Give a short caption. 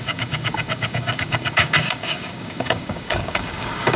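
A hand handling the plastic trim panel around a car stereo: scattered sharp clicks and taps.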